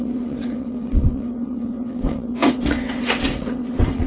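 A plastic squeeze bottle of French's yellow mustard being squeezed and handled over a bowl: a few light clicks and soft knocks and a brief soft hiss, over a steady low hum.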